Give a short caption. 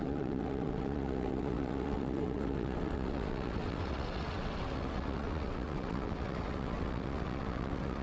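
Go-kart engine running steadily under throttle during a lap, its note shifting up and down with speed.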